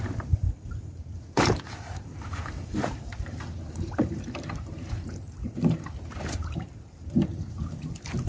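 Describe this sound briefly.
A fishing net being hauled by hand into a small outrigger boat: scattered light knocks and rustles of net and gear against the hull.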